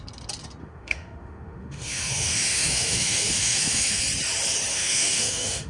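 Two-component spray foam adhesive gun hissing in one continuous spray of foam for a solar panel mount. The spray starts about one and a half seconds in, runs for about four seconds and cuts off sharply near the end. A few light handling clicks come before it.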